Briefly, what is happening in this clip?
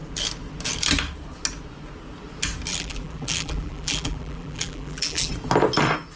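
A wrench tightening a bolt and lock nut on a transfer case shifter linkage: irregular metal clicks and clinks.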